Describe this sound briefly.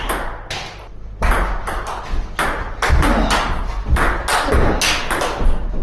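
Table tennis rally.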